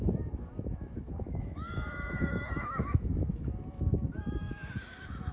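A horse whinnying twice: a long call with a wavering pitch about one and a half seconds in, then a steadier one near the end. Dull thuds of hooves cantering on a sand arena run underneath.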